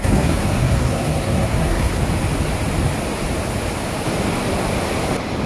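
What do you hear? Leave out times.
Rushing whitewater of a rocky mountain stream.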